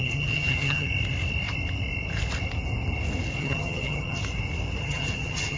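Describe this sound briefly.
Crickets trilling steadily in a night chorus.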